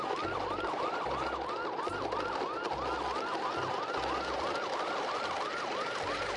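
Emergency vehicle siren: the end of a long rising wail, which switches just after the start into a fast yelp of quick repeating pitch sweeps, about three a second, over a steady rumbling noise.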